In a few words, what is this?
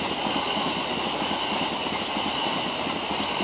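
train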